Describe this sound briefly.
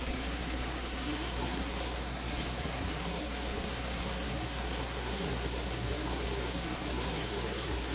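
Steady electrical mains hum with a stack of overtones over a constant hiss, and nothing else: the noise floor of a soundless old film transfer.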